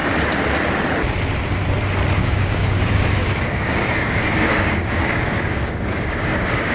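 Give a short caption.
Heavy rain pelting the windscreen of a moving bus, heard from inside the cabin over steady road and engine noise.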